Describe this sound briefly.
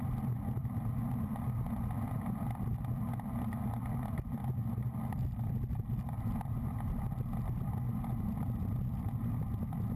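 Steady, loud low rumble of wind buffeting a bike-mounted action camera's microphone while riding at racing speed in a bunch of road cyclists.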